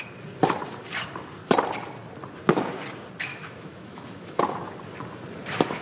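Tennis rally on a clay court: a racket strikes the ball five times, about once a second, each hit a sharp pop, with fainter ticks between hits.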